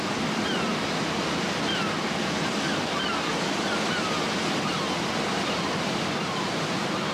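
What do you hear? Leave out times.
Steady surf washing over a rocky shore.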